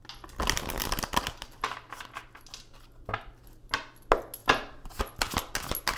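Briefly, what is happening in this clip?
Tarot cards being shuffled and handled.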